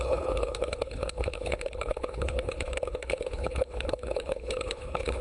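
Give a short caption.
Continuous loud rattling rumble of a mountain bike riding fast down a dirt trail: tyres on packed dirt and loose stones, chain and frame chatter, and wind. It is picked up by a camera mounted on the bike itself, so every jolt comes through as rattle.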